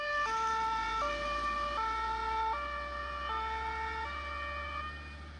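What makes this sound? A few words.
fire engine siren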